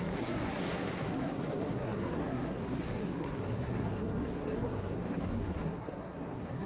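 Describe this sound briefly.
Wind rushing over the microphone of a parachutist's helmet camera during descent under an open canopy: a continuous rushing noise that swells and eases.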